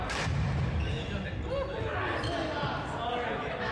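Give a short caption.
Badminton play in an echoing sports hall: irregular sharp cracks of rackets striking shuttlecocks and footfalls on the wooden court, with short high squeaks of sneakers.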